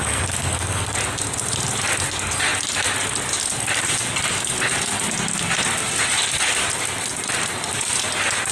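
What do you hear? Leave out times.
Rain falling into a puddle on hard ground: many separate drop splashes over a steady hiss.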